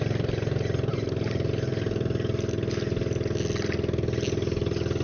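Small boat engine running steadily at an even idle, with no change in speed.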